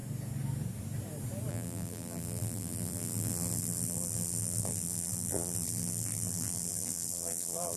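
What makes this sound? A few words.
insects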